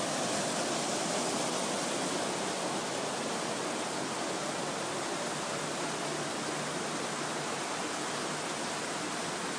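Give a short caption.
Water rushing into a canal lock through the open paddles of the upstream gate as the lock fills: a steady roar that eases off slightly over time as the barge rises.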